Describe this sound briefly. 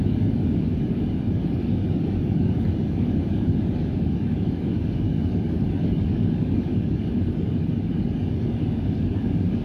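Steady low rumble of a jet airliner's engines and rushing air, heard inside the passenger cabin during the climb after takeoff.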